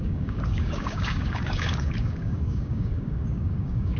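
Shallow water splashing and lapping around the legs of someone wading, mostly from about half a second to one and a half seconds in, over a steady low rumble like wind on the microphone.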